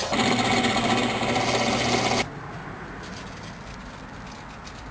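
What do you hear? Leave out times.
Power tools running in separate short takes.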